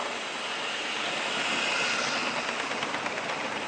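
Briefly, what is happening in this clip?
OO gauge model trains running on a layout.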